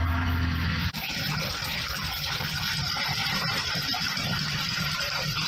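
A steady low mechanical hum, then, after an abrupt cut, a steady rushing noise like running water.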